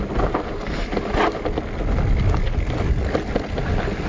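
Wind buffeting the microphone while an electric mountain bike rolls down a rough dirt trail, with scattered knocks and rattles from the bike over the bumps.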